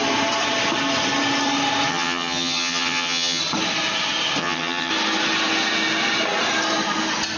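Rotary roller machine turning a sheet-steel cylinder on a mandrel against a steel roller wheel: a steady mechanical whir and hiss with a couple of short clicks.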